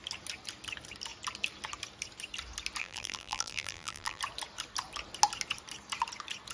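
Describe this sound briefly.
A few separate clinks of a spoon on a glass jar and ceramic bowl.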